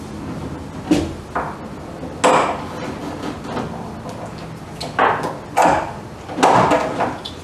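Sharp metal clinks and knocks from low-profile mini V-track barn door hardware as a wheel and axle are fitted onto the door's hanger overhead: about six separate strikes, the loudest about two and a half seconds in and again past two-thirds of the way through.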